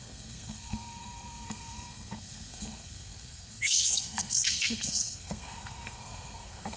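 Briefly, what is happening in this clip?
Baby macaque screaming while another monkey grabs and wrestles it.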